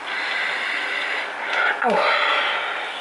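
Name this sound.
breathing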